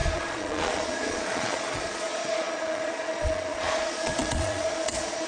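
A steady motor-like hum holding one unchanging tone, with the scrape of a swivel peeler taking strips of rind off a pumpkin in short strokes.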